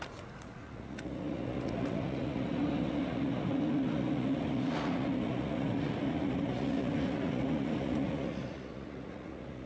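A steady low mechanical hum over a rumble, like a machine or vehicle, swelling about half a second in, holding, and dying away near the end.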